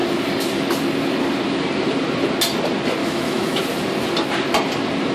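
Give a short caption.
Gas wok burners on a restaurant wok range running with a loud, steady rush, and a metal ladle clanking against steel woks now and then.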